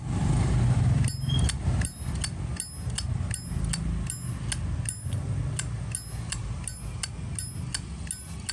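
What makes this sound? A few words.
lighter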